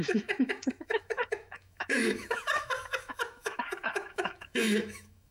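Two men laughing hard in quick, breathy bursts, dying down near the end with one last burst of laughter.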